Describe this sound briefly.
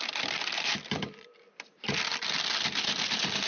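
Baking paper crinkling and rustling as it is peeled off sticky scone dough and crumpled, in several long bursts with short pauses between them.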